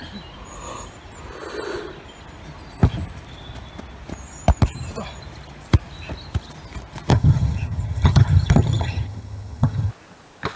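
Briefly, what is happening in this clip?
A football being kicked on an outdoor grass pitch.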